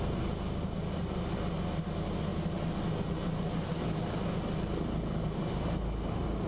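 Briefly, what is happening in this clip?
Military helicopter's engine and rotor noise heard from inside the open cabin in low flight, a steady drone.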